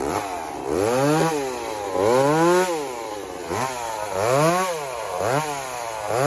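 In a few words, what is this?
chainsaw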